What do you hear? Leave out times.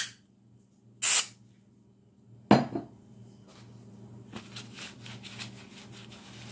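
Two short blasts of an aerosol gun-cleaning spray onto a pistol barrel.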